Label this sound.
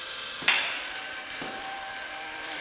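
filling machine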